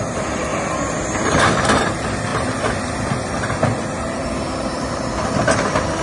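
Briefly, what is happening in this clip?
Komatsu PC200 excavator's diesel engine running steadily under load.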